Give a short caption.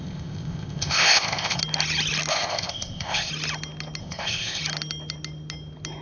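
A boat motor hums steadily underneath.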